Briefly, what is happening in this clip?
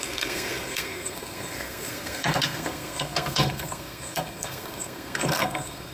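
Irregular small clicks, taps and knocks of hand tools and metal parts being handled while a small portable generator is taken apart, scattered throughout.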